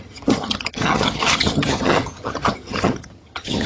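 Irregular crackling and rustling from close handling noise, a quick run of small clicks and crinkles that fades almost to quiet just before the end.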